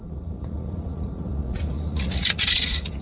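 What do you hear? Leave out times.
Plastic blender bottle handled after a drink.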